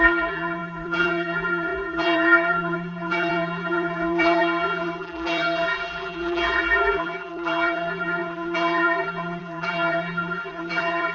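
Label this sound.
church bell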